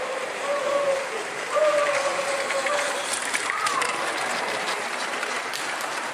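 Large-scale model train running along the layout's track, with a light clicking rattle from its wheels that is densest between about two and four seconds in. Distant voices in a hall are mixed in.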